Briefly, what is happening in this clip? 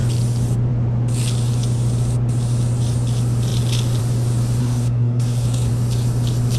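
Airbrush spraying water-thinned Black 3.0 acrylic paint: a steady hiss of air that stops and starts a dozen or so times as the trigger is released and pressed again, over a steady low hum. The thinned paint foams and sprays poorly.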